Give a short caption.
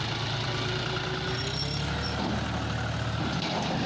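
Diesel tractor engine running steadily, with a low rumble, as it pulls a trolley along a dirt track.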